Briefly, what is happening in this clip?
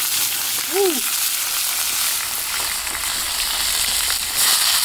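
Fried, ice-chilled noodles dropped into hot oil in a steel pan over a campfire.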